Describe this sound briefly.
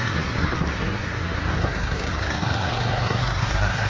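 Go-kart engine heard from on board the kart, running hard throughout, its pitch rising and falling again and again as the driver accelerates and lifts through the corners.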